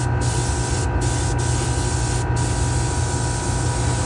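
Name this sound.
airbrush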